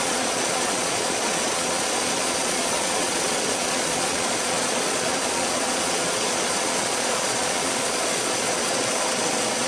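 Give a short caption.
Milling machine running, its 4 mm jobber drill boring through a cast iron backing plate: a steady machine whirr.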